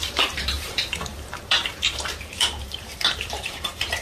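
Wet, foam-covered hands rubbing and patting face wash lather over the face: faint, irregular little wet smacks and squishes, several a second.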